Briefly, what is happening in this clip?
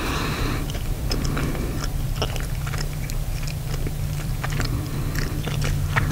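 A person chewing gum close to the microphone, with irregular small clicks of the mouth.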